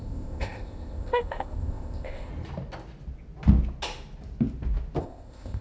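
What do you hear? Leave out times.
Outdoor ambience: a steady low rumble with scattered small clicks and a couple of short bird chirps.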